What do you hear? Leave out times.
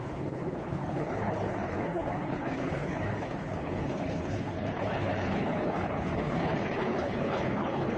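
Airbus A340-600 with its four Rolls-Royce Trent 500 turbofans flying low overhead in a banking flypast.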